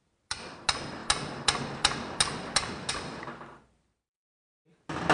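A hammer tapping a steel punch about eight times in quick succession, nearly three strikes a second, driving the rubber out of a speargun band's plastic threaded insert with an oversized punch. Near the end comes a louder burst of handling noise with a few clicks.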